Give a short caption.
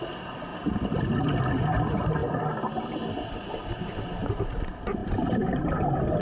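Scuba diver's regulator breathing heard underwater.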